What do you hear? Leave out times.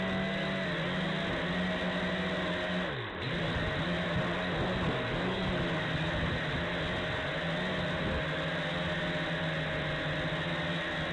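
Electric motors and propellers of a small multirotor drone buzzing loudly, heard on board.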